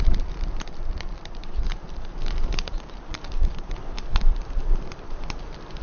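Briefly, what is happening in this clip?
Wood campfire crackling, with frequent irregular sharp pops.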